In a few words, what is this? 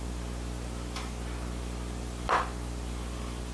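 hairbrush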